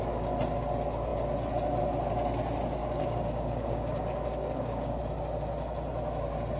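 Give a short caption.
Tractor's diesel engine running steadily under load, powering a Jaswant super seeder as it works through paddy straw and stubble.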